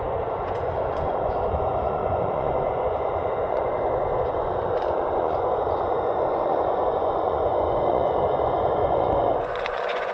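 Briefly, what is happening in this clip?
Radio-controlled Hitachi ZX135US model excavator's hydraulic pump whining steadily.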